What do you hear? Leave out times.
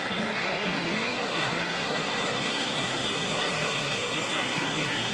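Boeing E-3 Sentry AWACS flying past and banking, its four jet engines giving a steady rushing noise with a high whine that drifts slowly in pitch.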